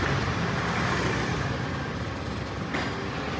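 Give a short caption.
Paintbrush bristles scrubbing dust off the metal front panel of a Victor JA-S35 amplifier, over a steady low rumble like engine or traffic noise. A few sharp clicks.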